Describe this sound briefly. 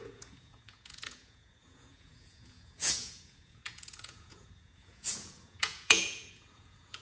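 Scattered short clicks, taps and rustles from hands handling parts and a plastic bottle around a bare small-block Chevy engine.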